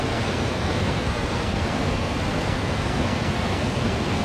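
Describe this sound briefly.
Mountain stream rushing steadily over rocks through white-water rapids, an even, unbroken roar of water.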